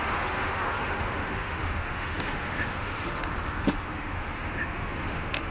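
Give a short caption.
Steady road and engine noise inside a moving car's cabin, with tyres and engine running evenly at road speed.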